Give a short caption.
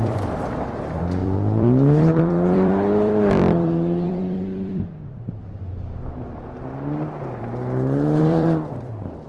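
Jaguar F-TYPE Convertible rally car driven hard on loose gravel: the engine revs up and drops back again and again as it goes through the gears, with gravel hissing and spraying under the tyres.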